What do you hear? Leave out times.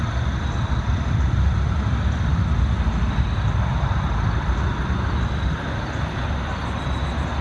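Steady outdoor ambience by a lake: a constant low rumble and hiss.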